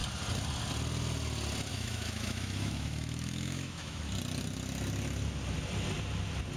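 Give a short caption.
Dnepr sidecar motorcycle's flat-twin engine revving.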